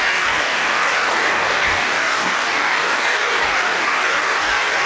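Concert audience applauding, a steady, dense sound of many hands clapping.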